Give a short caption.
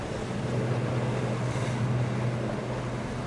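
Outboard-powered boats running past at speed: a low engine drone over the rush of wake and waves.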